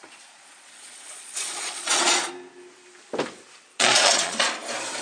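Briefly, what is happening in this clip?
Cast iron skillet being put into an oven: a series of knocks, clatters and scrapes of metal on metal as the pan is handled and slid in.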